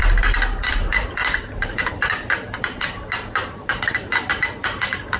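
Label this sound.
spoon in glass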